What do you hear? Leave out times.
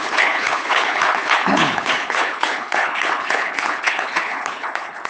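Audience applauding.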